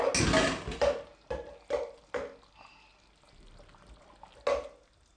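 A spatula stirring thick bitter leaf soup in a pot, a wet sloshing in the first second, then a run of hard knocks about half a second apart and one more near the end.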